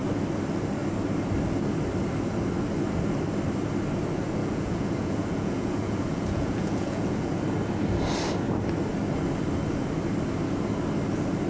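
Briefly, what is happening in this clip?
Steady drone of a Boeing 777-200ER heard inside the cabin.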